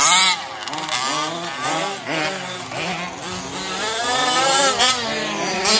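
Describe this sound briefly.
Several 4WD remote-control racing cars' motors revving, their overlapping pitches rising and falling as they accelerate and slow around the track.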